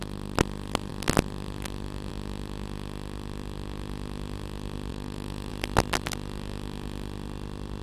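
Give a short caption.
Steady electrical buzzing hum that keeps the same pitch throughout, broken by sharp crackles.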